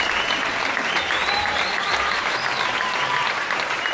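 Audience applauding: many hands clapping.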